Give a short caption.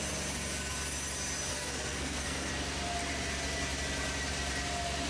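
CNC five-axis bridge saw's blade cutting a stone slab: a loud hissing grind over a steady motor whine.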